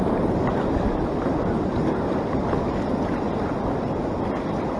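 Steady wash of ocean surf with wind buffeting the microphone.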